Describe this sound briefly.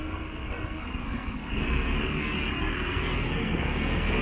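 City street traffic.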